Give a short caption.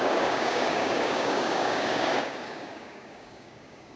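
F-4EJ Kai Phantom II's twin J79 turbojets on the taxiway: a low idle with a faint steady whine.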